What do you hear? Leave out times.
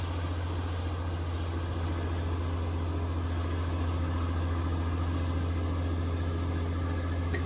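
JCB wheel loader's diesel engine running as the machine climbs a gravel pile with a loaded bucket.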